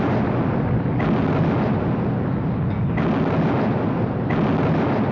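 Battleship heavy guns firing, one loud boom about every one and a half to two seconds, three in all, each followed by a long rolling echo that runs into the next.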